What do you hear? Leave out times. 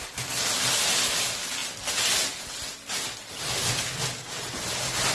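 Plastic wrapping bag rustling and crinkling as it is worked off a telescope tube.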